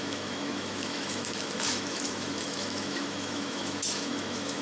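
Minced meat being forced from a hand-cranked vertical piston sausage stuffer through its nozzle into a casing: soft squelching and crackling as it fills, with a sharp click about three and a half seconds in.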